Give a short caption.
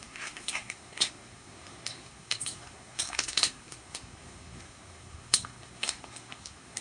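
Foil Pokémon booster pack being handled and opened by hand: faint, irregular clicks and short crinkly rustles of the wrapper.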